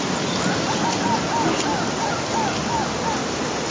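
An animal chirping: a quick run of about ten short, arching chirps, three to four a second, over steady outdoor background noise.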